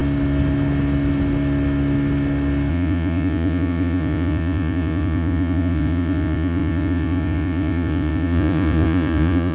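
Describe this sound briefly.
Motorboat engine running at a steady high speed while towing, its pitch holding constant, with wind buffeting the microphone.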